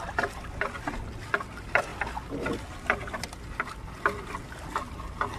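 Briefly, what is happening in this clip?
A gill net being hauled by hand over the side of a wooden boat: irregular sharp clicks and knocks as the net's weights and floats tap the hull, over a steady low rumble.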